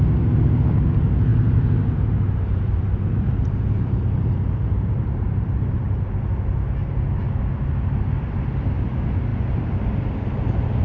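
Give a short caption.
Road traffic passing on a highway beside the recorder: a steady low rumble of vehicle engines and tyres.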